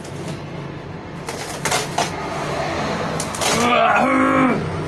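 Handling noise from a large cardboard carton, with a couple of short knocks about two seconds in, then a person's loud, drawn-out vocal sound with no clear words for about a second near the end.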